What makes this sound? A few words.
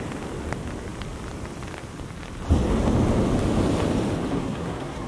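ocean waves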